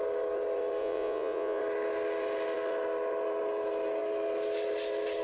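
Steam locomotive whistle blowing one long, steady blast that sounds several notes together as a chord, cutting off abruptly near the end.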